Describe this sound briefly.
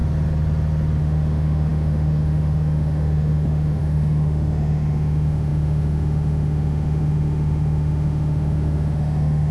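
Piper PA-28 light aircraft's piston engine and propeller droning steadily in cruise flight, heard inside the cabin.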